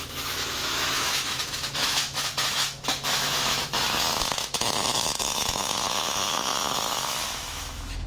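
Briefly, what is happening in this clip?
Arc welding on steel tubing: a steady crackling hiss with many sharp pops.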